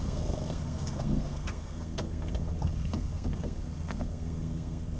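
Small boat's outboard motor idling, a steady low hum, with wind on the microphone and a few light knocks and clicks.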